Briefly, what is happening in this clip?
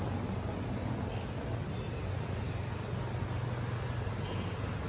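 Steady engine and road noise from a vehicle moving through busy city traffic, with a constant low hum.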